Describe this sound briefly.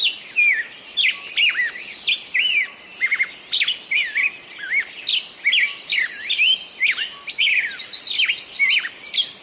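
A chorus of songbirds singing and chirping, dense quick chirps and sweeping notes overlapping throughout.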